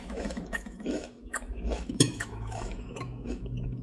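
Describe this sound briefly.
A person eating soup: soft, irregular chewing and mouth noises, with a metal spoon clicking now and then against a glass bowl.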